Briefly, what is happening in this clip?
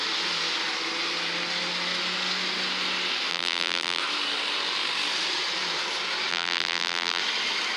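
Several banger racing cars' engines running around an oval track in a steady, dense mix, with engine notes rising and falling as the cars accelerate and lift off.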